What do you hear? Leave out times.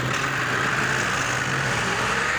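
Diesel engine of a light truck running as the truck pulls away under the load of a combine harvester, with a steady low engine note.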